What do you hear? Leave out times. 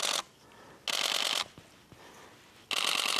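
Canon DSLR shutter firing in rapid continuous bursts: six bursts of fast clicking.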